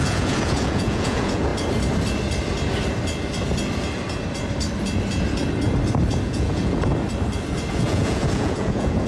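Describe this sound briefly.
Double-stack container cars of a Union Pacific intermodal freight train rolling past close by at speed: a loud, steady rumble and clatter of steel wheels on the rails.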